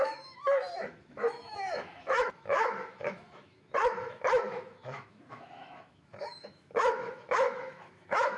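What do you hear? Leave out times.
A tethered dog barking angrily in quick runs of several barks.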